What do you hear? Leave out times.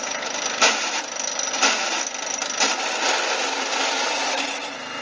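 John Deere STX30 riding mower running while being driven, with a clattering knock from its drivetrain, the sound of a bad transmission. Irregular sharp knocks sound over the engine, and a thin high whine comes and goes.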